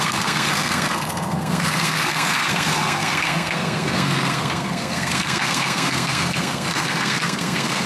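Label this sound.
forestry mulcher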